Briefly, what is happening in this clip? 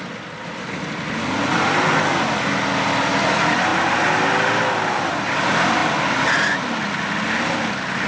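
Nissan Patrol Y60's 4.2-litre straight-six diesel engine revving up and down repeatedly as the 4x4 drives through deep mud. Several hard surges of engine speed come with quieter easing-off stretches between them.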